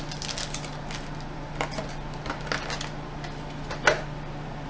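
Plastic packaging crinkling and small plastic parts clicking as a boxed figure's bagged pieces are unwrapped by hand: a scattered run of light, irregular ticks over a steady low hum.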